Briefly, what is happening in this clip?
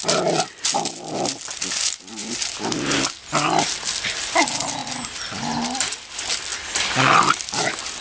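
Puppies play-growling as they wrestle, in short rough bouts throughout.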